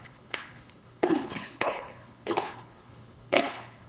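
Plastic lunch-jar containers and a stainless steel outer jar knocking and clicking together as they are handled and fitted back together: about five sharp knocks, roughly half a second to a second apart.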